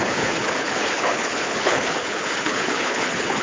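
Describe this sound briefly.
Steel hull of a Great Lakes freighter pushing through harbor ice.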